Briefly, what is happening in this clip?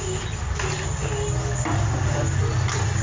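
Hands pressing and working potting soil around a plant in a plastic pot, with a few sharp knocks from the pot.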